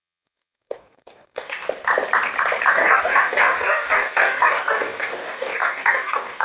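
Audience applauding, starting about half a second in, swelling, then dying away shortly before the end.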